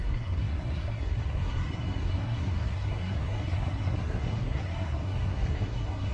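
Triumph Tiger 800 XCA's three-cylinder engine running steadily at cruising speed, a low drone under a steady rush of road and wind noise. Faint tones come in near the end.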